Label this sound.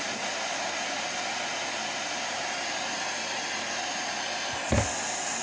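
radio static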